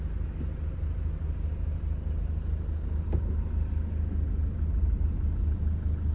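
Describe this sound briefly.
Citroën Jumper minibus engine idling: a steady low rumble that holds at an even level, with scattered small clicks and knocks.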